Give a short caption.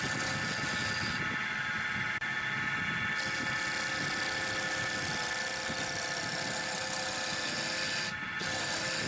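Wood lathe spinning a large wooden disc while a hand-held gouge cuts across its face: a steady hiss of shavings tearing off over the lathe's even running tone.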